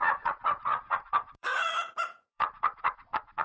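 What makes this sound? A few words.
chicken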